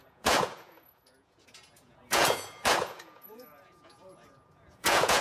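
HK P2000 9mm pistol fired five times: one shot, then a pair about half a second apart, then another quick pair near the end. Steel plate targets ring with a metallic clang as they are hit, and one thin ring hangs on for about two seconds after the third shot.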